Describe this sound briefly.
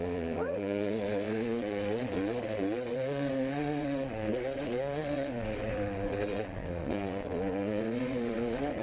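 Dirt bike engine being ridden along a trail, heard up close.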